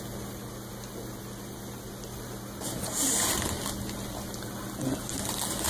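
A dog tearing a pink mesh bath sponge with her teeth: a faint steady hum at first, then a loud rustling rip about two and a half seconds in and a run of crackly snaps and rustles near the end as the mesh is pulled apart.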